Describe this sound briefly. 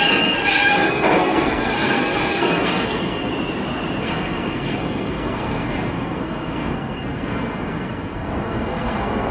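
R160 New York City subway train coming along the track beside the platform.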